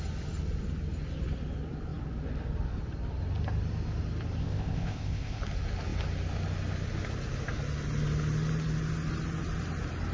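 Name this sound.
car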